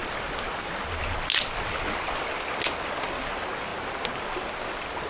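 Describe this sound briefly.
Wood campfire crackling over a soft hiss, with sharp single pops.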